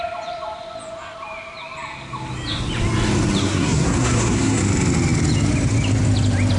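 Motorcycle engine approaching, growing louder from about two seconds in and then running steadily, with birds chirping throughout.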